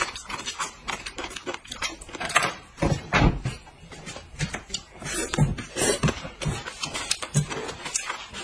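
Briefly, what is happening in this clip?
People slurping and chewing noodles: a continuous run of short wet slurps and smacking mouth sounds, some louder than others.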